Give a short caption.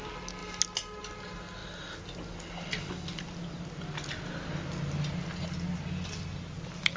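Wet squelching and smacking of hands mixing rice with curry and of chewing, heard as scattered small clicks.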